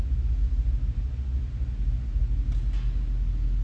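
Steady low rumble and hum of room background noise, with two faint soft clicks about three seconds in.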